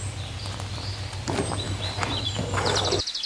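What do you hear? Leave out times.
Small birds chirping and twittering faintly throughout.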